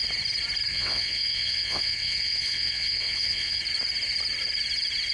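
Steady chorus of crickets chirring at several high pitches, with a couple of faint soft knocks.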